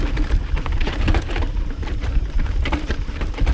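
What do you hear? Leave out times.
Mountain bike rolling fast down a rocky dirt trail: tyres crunching and clattering over loose rock and gravel, with the bike rattling at each bump, under a steady low rumble of wind on the microphone.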